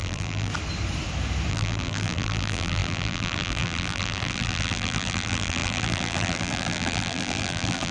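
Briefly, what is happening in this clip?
HŽ series 2041 diesel locomotive running light.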